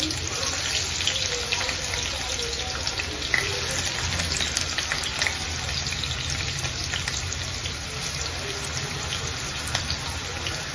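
Chopped onion frying in hot oil in a kadhai for a tempering: a faint, steady sizzle with many small crackles.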